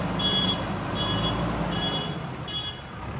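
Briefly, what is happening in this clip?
JCB 3DX backhoe loader's diesel engine running steadily while the machine works in a shallow river.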